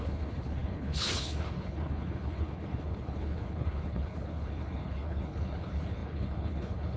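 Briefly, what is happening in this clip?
Norfolk Southern diesel locomotives running with a steady low engine rumble.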